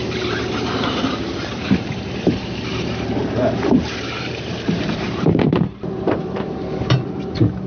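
Wind and water around a drifting fishing boat under a steady low hum, broken by sharp knocks and clatter of fishing gear being handled on the fiberglass deck, loudest in a quick burst of clatter about five seconds in.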